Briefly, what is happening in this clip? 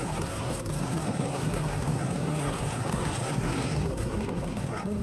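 Diesel locomotive engine working under power, heard from the train window as a steady, heavy drone mixed with wind and running noise.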